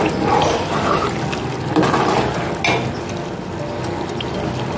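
Steel spoon stirring herbs frying in coconut oil in an aluminium pot, scraping and sloshing through the mix, with a sharp clink of the spoon against the pot about two and a half seconds in. After that the stirring stops and only a quieter steady sizzle of the nearly finished herbal oil is left.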